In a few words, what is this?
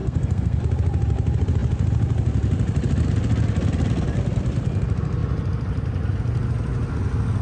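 traffic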